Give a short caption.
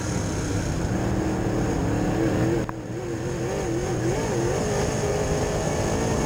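Open-wheel dirt race car's engine at racing speed, heard loud from inside the cockpit. Its pitch rises and falls as the driver gets back on the throttle and lifts through the corners.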